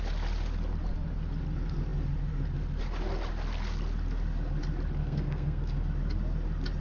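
Fishing boat's engine running with a steady low hum, with scattered light clicks and knocks on board.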